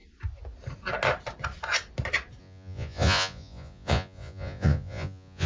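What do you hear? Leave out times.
Plastic Lego bricks clicking and clattering as loose pieces are picked out of a pile and pressed together by hand, in scattered single clicks and short rattles.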